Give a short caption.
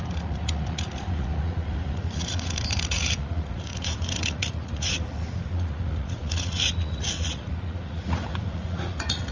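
Craft knife blade scraping a wet slate pencil, shaving off flakes in runs of short rasping strokes with pauses between them, over a steady low hum.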